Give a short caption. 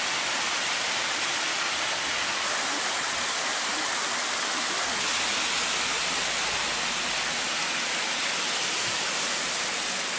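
Heavy rain mixed with hail pouring down: a dense, steady hiss that shifts in tone a few times.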